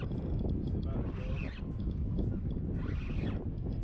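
Steady wind rumble on the microphone and boat noise on the open sea, with faint voices twice.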